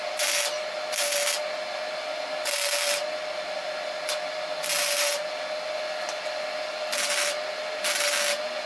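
Wire-feed welder laying short tack welds on steel brackets: six brief crackling bursts of arc, each about half a second or less, with pauses between, over a steady faint hum.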